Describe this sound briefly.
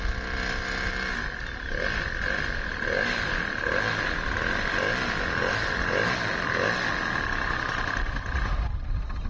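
Petrol engine of a giant-scale RC Piper J-3 Cub model running at low throttle as it taxis over grass.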